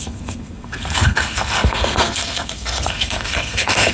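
String being unwound from a button-and-string closure on a paper envelope and the flap lifted open: soft rustling of paper and card with small scratchy clicks, starting about a second in and a little louder near the end.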